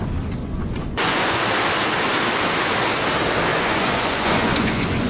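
Low rumble of a van driving on a gravel road. About half a second in it switches suddenly to the steady rush of a small waterfall cascading down a rocky creek bank.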